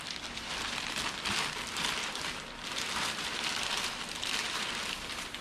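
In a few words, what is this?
plastic wrap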